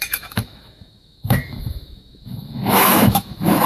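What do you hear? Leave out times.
Small metal candle tins being handled.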